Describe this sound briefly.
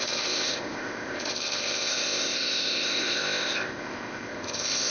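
Gouge cutting a spinning block of spalted birch on a woodturning lathe.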